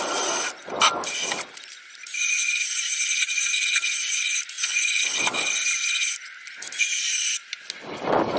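Cordless drill with a wire wheel brush spinning against rusty steel on a car's underside, wire-brushing off scaly rust. The motor whines steadily, with rasping scraping in a few spells, loudest near the start and near the end.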